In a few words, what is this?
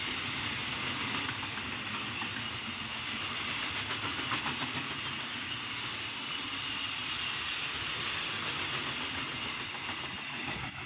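freight train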